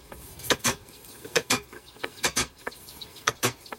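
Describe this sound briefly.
Hammer striking steel in a run of sharp metallic blows, some with a short ring.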